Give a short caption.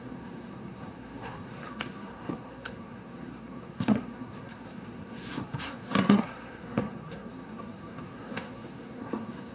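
Chewing and small mouth clicks.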